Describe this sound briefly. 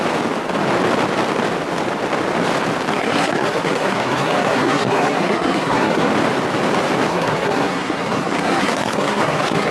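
Cabin noise of a small single-engine training airplane on final approach: a steady rush of engine and airflow, dotted with frequent crackles.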